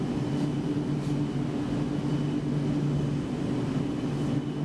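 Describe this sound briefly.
Floor-standing air conditioner running.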